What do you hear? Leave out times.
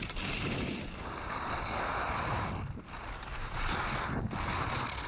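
Skis scraping and hissing over icy, hard snow during a downhill run, with wind rumbling on the camera's microphone.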